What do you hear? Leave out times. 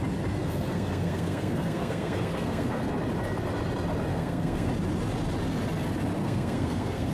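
Freight cars of a mixed freight train (covered hoppers, flatcars, tank car, boxcars) rolling past close by, their wheels giving a steady, loud rumble and clatter on the rails with scattered higher squeaks.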